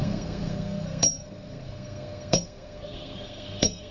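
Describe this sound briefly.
Blacksmith's hand hammer striking red-hot iron held in tongs on a steel anvil, sharp ringing blows.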